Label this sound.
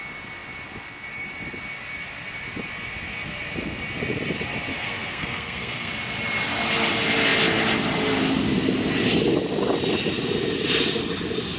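jet airliner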